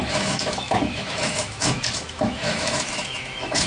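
A drawknife shaving wood from a Windsor chair seat in about five separate short strokes, each a brief scraping cut as the steel edge slices through the wood.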